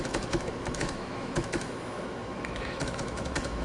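Typing on a computer keyboard: a quick, irregular run of faint key clicks, with a short pause about halfway through.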